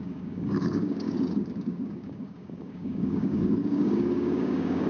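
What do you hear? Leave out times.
1996 Chevy 5.7 L Vortec V8 exhaust through true duals and Dynomax Bullet mufflers.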